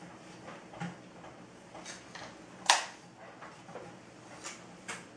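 A few light clicks and clacks from a spring-clamp curling iron being handled as hair is wrapped and held, the sharpest one about three seconds in.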